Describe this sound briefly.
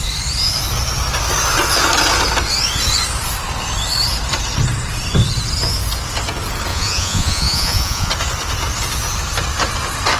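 Radio-controlled car driving around the track, its motor whine rising and falling in pitch again and again with the throttle, over a steady low rumble. The whine swells louder a few times as the car comes nearer.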